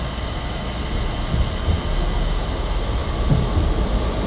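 Steady low running rumble of a Toyama Chiho Railway 9000-series low-floor tram, heard from inside the passenger cabin.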